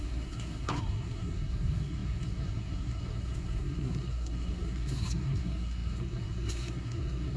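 Fillet knife cutting the bloodline out of a black drum fillet on a stainless steel table: faint soft slicing scrapes, with a single sharp tap about half a second in. A steady low rumble runs underneath.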